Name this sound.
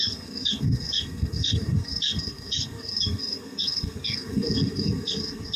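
animal chirp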